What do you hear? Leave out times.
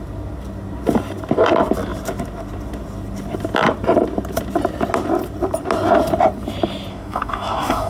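Hands handling an electric fan's power cord and wiring close to the microphone: irregular clicks and scrapes in scattered clusters.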